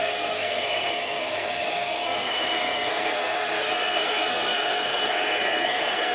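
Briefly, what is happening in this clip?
Hair dryer blowing steadily: an even rush of air with a thin high motor whine over it, swelling and easing slightly in level.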